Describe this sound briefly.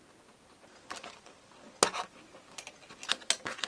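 Hands handling a frosted plastic planner insert and threading a string through it: scattered light clicks and taps.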